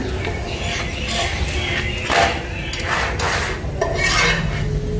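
Steel tongs scraping and clinking against a black iron griddle pan as a roti is turned and pressed, with one sharp metallic clank a little over two seconds in.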